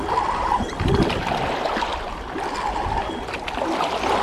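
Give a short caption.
Small waves lapping and washing against shoreline rocks as a steady rushing wash.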